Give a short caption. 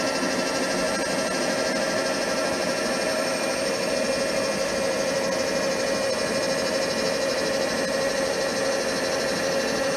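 Milling machine table power feed motor traversing the table at a steady whine.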